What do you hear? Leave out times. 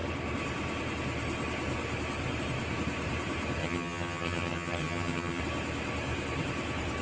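Marine engine running steadily: an even drone with a constant whine over it.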